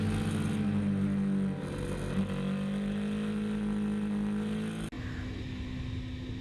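Kawasaki Z800 inline-four engine running steadily at high revs, the pitch easing down and back up about two seconds in. Near the end the sound cuts abruptly to a quieter, steady engine note with wind noise.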